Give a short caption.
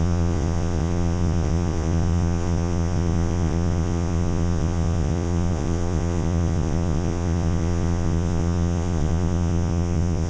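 Steady drone of a helicopter in flight, heard from inside the cabin: a strong low hum with faint higher whining tones above it.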